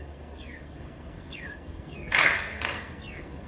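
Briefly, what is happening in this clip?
Corded electric drill boring into a galvanized steel purlin.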